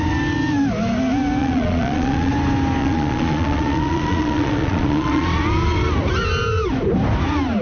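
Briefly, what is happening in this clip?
FPV quadcopter's brushless motors and propellers whining, the pitch gliding up and down with the throttle.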